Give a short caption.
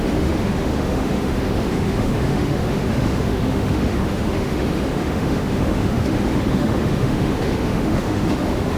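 Ocean surf.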